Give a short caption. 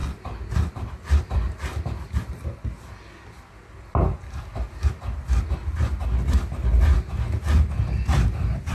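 Wooden rolling pin rolled and pressed back and forth over a wooden board, crushing boiled dhal into a fine meal: an irregular run of soft knocks and scraping.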